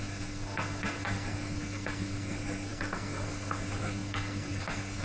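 Chalk writing on a blackboard: a scatter of short, irregular taps and clicks over a faint steady room hum.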